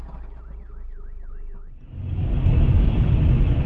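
A car alarm wailing, its tone sweeping up and down about three times a second. It cuts off about two seconds in, giving way to the steady rush and low rumble of a car driving through heavy rain.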